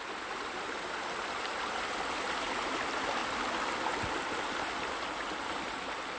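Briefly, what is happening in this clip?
Steady running, splashing water sound.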